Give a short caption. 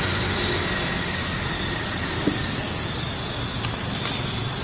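Insect chorus: a rapid, evenly pulsing chirp over two steady high-pitched drones.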